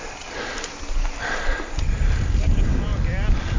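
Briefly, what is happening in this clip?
Mountain bike rolling over slickrock: wind rumbling on the handlebar camera's microphone, with scattered clicks and rattles from the bike.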